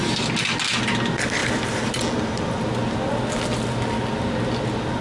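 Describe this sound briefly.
A few light knocks and clinks over a steady low hum.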